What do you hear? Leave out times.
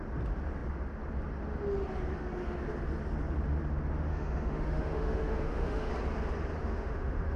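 Steady road and engine rumble heard inside a car's cabin at highway speed.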